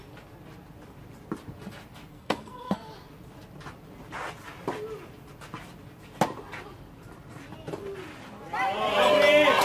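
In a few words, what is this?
tennis ball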